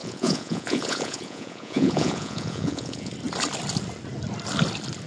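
Small rowed boat on the water: a handful of short splashes and knocks from the oars at uneven intervals over a steady wash of water and wind.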